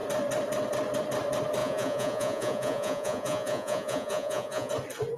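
Sewing machine stitching a seam at a steady speed, its motor humming under rapid, even needle strokes; it slows about four and a half seconds in and stops just before the end.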